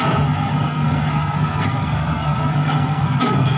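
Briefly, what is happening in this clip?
Steady low hum inside a tower crane cab, with a fainter steady whine above it, broken by irregular sharp clicks and taps as things are handled on the cab floor.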